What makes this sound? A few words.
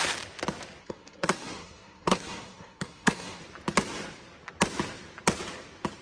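fireworks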